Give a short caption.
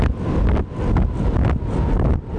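Engine and propeller of a small aircraft running steadily in flight, with a steady droning pitch under wind noise on the microphone.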